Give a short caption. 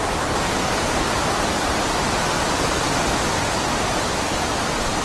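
Forest ambience of wind rushing through the trees.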